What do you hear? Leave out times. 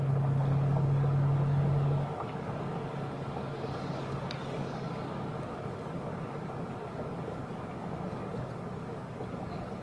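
A car driving along a road, heard from inside the cabin: steady engine and tyre noise.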